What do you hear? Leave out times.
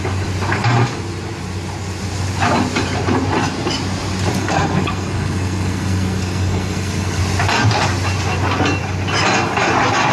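Komatsu crawler excavator's diesel engine running steadily.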